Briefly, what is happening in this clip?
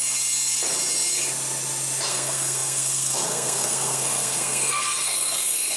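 Aluminium profile CNC machining center milling an aluminium profile: a steady motor hum and a high spindle whine. The cutting noise of the tool in the aluminium comes and goes several times as the cuts start and stop.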